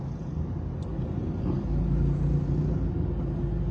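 Low vehicle engine rumble heard from inside a car, swelling slightly about two seconds in, with a faint steady hum.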